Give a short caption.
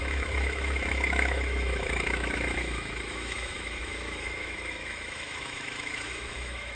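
Yamaha Grizzly 700 ATV's single-cylinder engine pulling under load through a deep, muddy waterhole, with water splashing around the quad, heard from inside a waterproof camera housing.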